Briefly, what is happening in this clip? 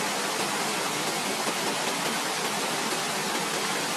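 Waterfall: water falling in a steady, unchanging rush with no other sound.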